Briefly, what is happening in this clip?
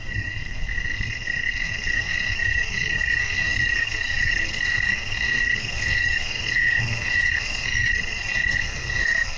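Night-time outdoor chorus of frogs and insects.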